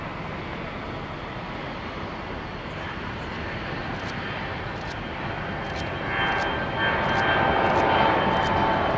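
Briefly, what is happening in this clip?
Bombardier CRJ regional jet's twin rear-mounted turbofans at takeoff power during the takeoff roll and lift-off.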